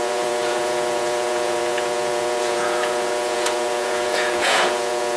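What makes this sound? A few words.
electrical hum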